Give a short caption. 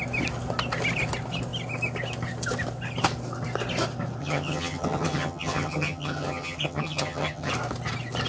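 Young quail clucking and calling softly while pecking at food, with many small taps and a couple of louder knocks, over a steady low hum.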